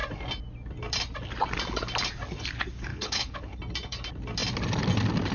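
Clicking and rattling of small toy parts as a miniature metal wheelbarrow and toy cement mixer are handled, with swells of scraping noise at the start and again about four and a half seconds in.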